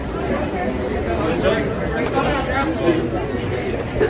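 Indistinct chatter of voices in a large indoor space, over a steady low rumble.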